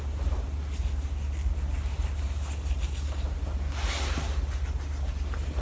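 Comb scratching and rustling through blow-dried hair in short strokes, the loudest stroke about four seconds in, over a steady low hum.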